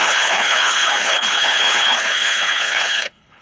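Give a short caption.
DeWalt cordless drill with a half-inch paddle bit boring into a wooden fence post: a steady motor whine whose pitch sags briefly several times as the bit bites.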